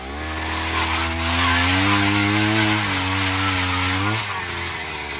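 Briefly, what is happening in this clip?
Cordless drill driving a spiral ice auger as it bores through lake ice. The motor runs in three loud spells with quieter running between.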